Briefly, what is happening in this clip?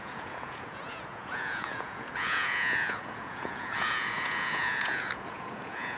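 Many birds calling over one another, with short calls, some bending in pitch, coming thickly and overlapping throughout.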